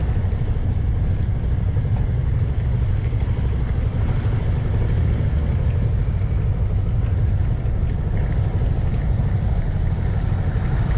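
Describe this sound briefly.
Steady wind rush over a windscreen-mounted camera on a moving BMW C 400 X scooter, with its single-cylinder engine and belt drive running underneath.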